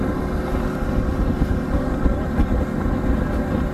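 Fishing boat's engine running steadily while under way, with wind and water noise over it.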